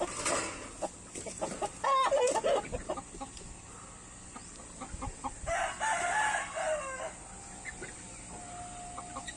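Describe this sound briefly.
Free-range chickens clucking.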